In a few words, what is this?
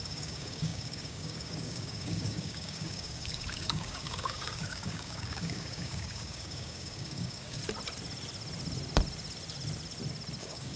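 thunderstorm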